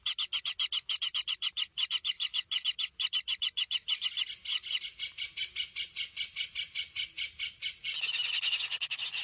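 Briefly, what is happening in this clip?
White-throated kingfisher nestlings begging in their burrow: a rapid, unbroken train of high, rasping calls.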